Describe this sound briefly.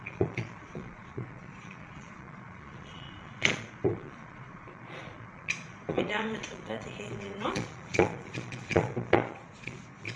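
Wooden rolling pin rolling dough thin on a hard board.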